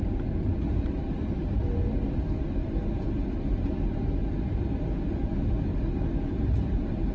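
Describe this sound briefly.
Steady low rumble inside the cabin of an Airbus A320 taxiing after landing: engine noise and the rumble of the airframe rolling over the taxiway, with a faint steady hum.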